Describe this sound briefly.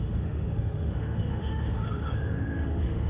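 Outdoor evening soundscape: many small birds chirping and whistling in short calls throughout over a steady low rumble.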